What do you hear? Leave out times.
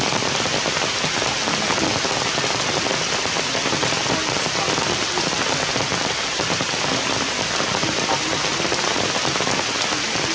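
Heavy rain falling steadily in a dense, even hiss of drops.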